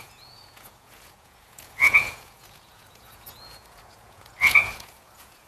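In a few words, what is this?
frog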